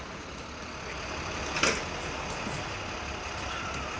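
Low, steady rumble of road traffic and vehicle engines, with one sharp knock a little under two seconds in.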